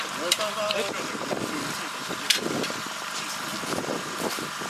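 Indistinct, muffled talk with a few sharp knocks as a fishing net is handled and pulled out of a small aluminium boat, over a faint steady hum.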